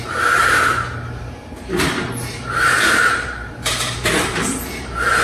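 A woman's forceful exhales, three of them about two and a half seconds apart, each a short hissing breath. These are the big exhales of Pilates chair pull-ups, one as she pulls her hips up on each repetition.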